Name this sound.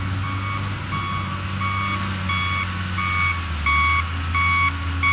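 excavator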